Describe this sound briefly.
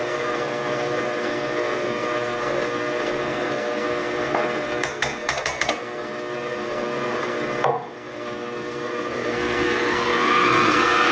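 Farberware stand mixer motor running steadily as its beater turns flour in a steel bowl.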